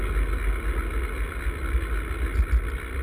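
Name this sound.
wind noise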